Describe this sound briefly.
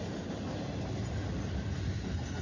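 Union Pacific mixed freight train rolling past close by.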